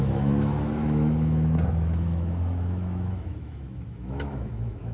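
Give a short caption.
A motor vehicle engine running close by.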